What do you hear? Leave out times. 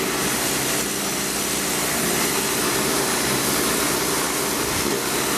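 Pressure washer running steadily: the machine's steady hum under the loud hiss of a high-pressure water jet blasting concrete stair treads.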